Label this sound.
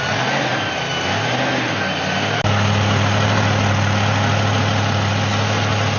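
car engine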